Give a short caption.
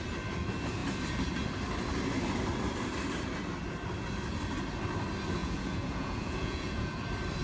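Freight train of tank cars, hoppers and boxcars rolling past: a steady rumble and clatter of steel wheels on the rails, with a faint steady high-pitched squeal running over it.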